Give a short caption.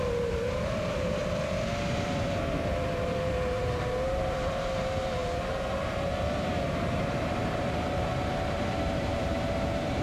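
Five-inch FPV racing quadcopter's brushless motors and Demon 5045 propellers whining in flight, the pitch wandering up and down with the throttle over a low rushing noise.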